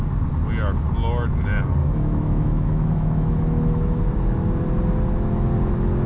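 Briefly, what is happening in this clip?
A 2022 Volkswagen Golf GTI's turbocharged 2.0-litre four-cylinder under full throttle through its 7-speed DSG, heard from inside the cabin over heavy road and wind noise.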